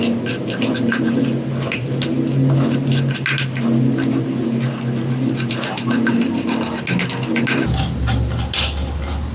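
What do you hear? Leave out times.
Silicone spatula mashing and scraping softened butter and sugar against a glazed clay bowl: faint repeated strokes with light scratchy clicks, creaming the butter to a smooth paste.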